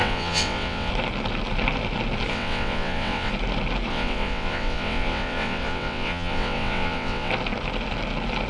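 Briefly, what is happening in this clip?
Bokful (agati) flowers sizzling and bubbling in their own water in a steel wok as the liquid cooks off, a steady low hiss.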